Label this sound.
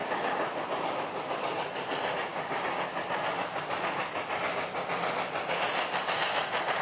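steam locomotive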